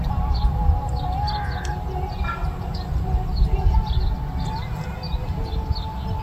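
A small bird chirping over and over in short high notes, about two to three a second, over a steady low rumble of wind on the microphone.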